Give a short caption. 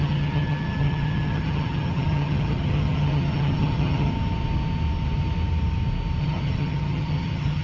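Steady flight-deck noise of an Airbus A320neo in the climb: a low rumble of airflow and engines.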